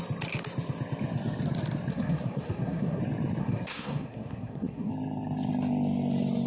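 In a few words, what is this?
engine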